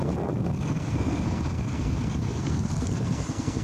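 Small underbone motorbike engine running as the bike moves off down the road, under a heavy low rumble of wind buffeting the microphone.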